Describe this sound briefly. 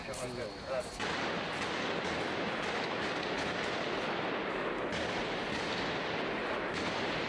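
Loud, chaotic clash noise.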